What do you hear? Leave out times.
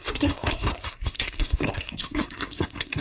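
Close-miked eating of kimchi stew with ramen noodles: soft chewing clicks and mouth smacks throughout.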